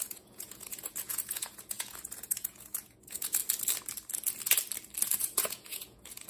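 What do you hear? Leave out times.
Clear plastic wrap being picked at and peeled off a stack of trading cards, crinkling and crackling irregularly as the fingers work it loose.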